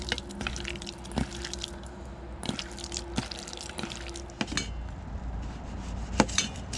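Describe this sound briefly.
Scattered clicks, knocks and clinks of camp cooking gear and food being handled, over a steady low rumble.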